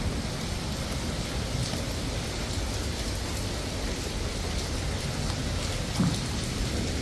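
Steady rain falling, an even hiss with faint scattered drop ticks. A short low knock sounds about six seconds in.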